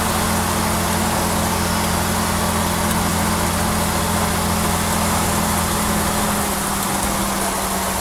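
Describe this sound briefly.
The 251 cubic inch flathead six of a 1951 Chrysler M37CDN military truck, heard from inside the cab while driving on a gravel road.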